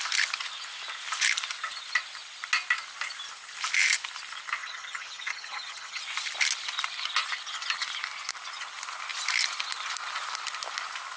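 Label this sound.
kindling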